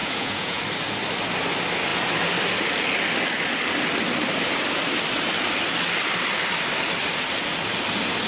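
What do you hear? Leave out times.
Several model trains running on a layout.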